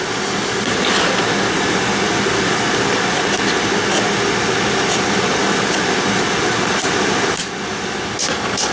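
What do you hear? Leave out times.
Handling noise from a tablet and its packaging: scattered clicks and taps.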